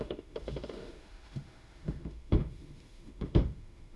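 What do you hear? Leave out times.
Sway bar mount bracket and rubber bushing clicking and knocking against a steel Eibach sway bar as they are handled and pressed into place by hand.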